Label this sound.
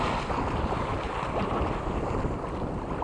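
wind and waves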